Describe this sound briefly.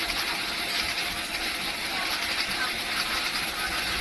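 Steady cabin noise of a jet airliner taxiing, heard from inside the cabin: the engines run at idle with a faint steady whine over an even rush.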